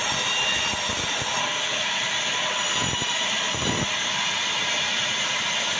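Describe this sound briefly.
Sawmill band saw ripping a white meranti log lengthwise as the carriage feeds it through the blade: a steady, even cutting noise, with a few short knocks.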